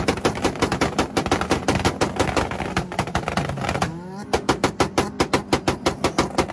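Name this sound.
car engine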